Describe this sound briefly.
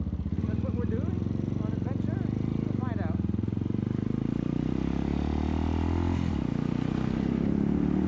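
Suzuki Thunder 250 motorcycle engine running under way on the road, its pitch rising and falling as it accelerates and shifts gears, with steady wind and road noise.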